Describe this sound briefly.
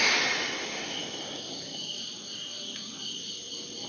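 Steady high chirring of crickets with a fast, regular pulsing note.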